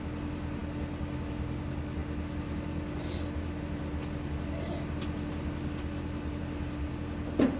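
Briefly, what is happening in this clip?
Off-road truck engine running steadily at low revs, with a few sharp knocks over the drone.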